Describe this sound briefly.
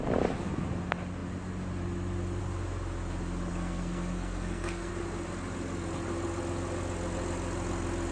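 2005 Saturn Vue's 3.5-litre V6 idling steadily at about 1,000 rpm.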